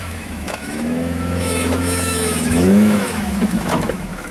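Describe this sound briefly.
Off-road 4x4 engines revving hard in repeated surges, the pitch climbing and falling.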